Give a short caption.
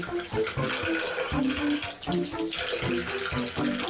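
Water running steadily, like a tap, with a tune of short low notes beneath it.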